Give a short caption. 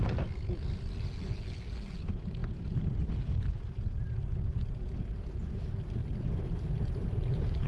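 Steady low rumble of wind on the microphone and bicycle tyres rolling over a concrete path.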